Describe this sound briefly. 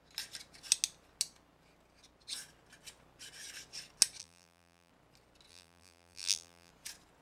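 AR-15 charging handle and upper receiver being fitted together by hand: a string of short metallic scrapes and clicks as the parts slide in and seat.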